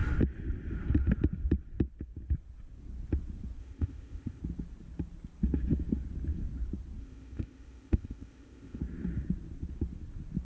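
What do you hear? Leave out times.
Wind buffeting an action camera's microphone as a skier descends, a steady low rumble, with skis hissing and scraping through snow and many scattered knocks.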